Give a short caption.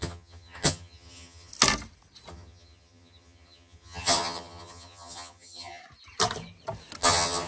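Bamboo being worked by hand: irregular sharp knocks and clatters of bamboo poles and split bamboo strips being handled, struck and laid down, with a few longer rustling scrapes.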